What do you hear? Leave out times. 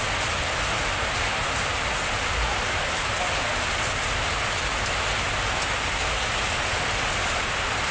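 Steady rushing noise with a low rumble underneath and faint scattered ticks.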